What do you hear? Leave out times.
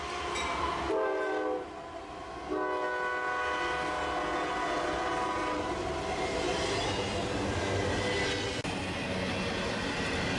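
Norfolk Southern diesel freight locomotives approaching with their engines running.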